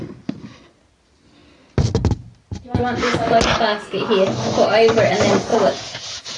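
Muffled, low talking with a few sharp knocks: one sudden knock about one and a half seconds in and another, louder one near the middle.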